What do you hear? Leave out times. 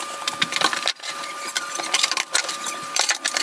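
Sped-up tile-setting work sounds: a rapid, continuous clatter of clicks and knocks from tiles, levelling clips and tools being handled, over a steady faint hum.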